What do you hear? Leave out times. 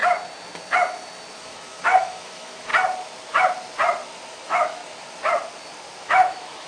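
West Highland white terrier barking at a vacuum cleaner: about thirty short, sharp barks, singly and in quick runs of two or three.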